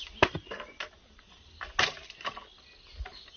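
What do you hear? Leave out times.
Irregular sharp chops and knocks on bamboo, struck many times at an uneven pace.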